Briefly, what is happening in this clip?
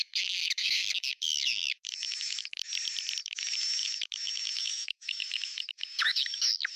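Swiftlet calling-sound track: rapid, dense chirping and twittering of white-nest swiftlets, broken by abrupt cuts, the kind of recording played to lure swiftlets into a bird house.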